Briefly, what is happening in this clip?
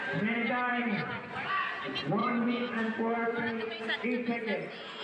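Basketball game sounds on a covered court: a ball bouncing amid many voices calling out and talking throughout.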